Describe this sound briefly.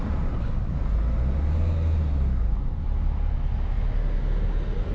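Steady low rumble of a car driving along a road, starting abruptly after a brief drop-out in the sound.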